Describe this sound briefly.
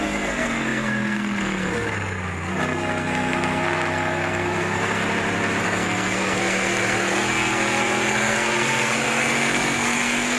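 Firebird race car's V8 engine heard from inside the cockpit at racing speed. The revs climb and fall repeatedly through gear changes.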